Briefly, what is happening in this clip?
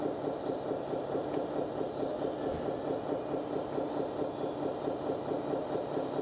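Engine sound of a radio-controlled model truck or construction machine, most likely a diesel engine sound module playing through the model's speaker. It runs at a steady idle with a fast, even chug.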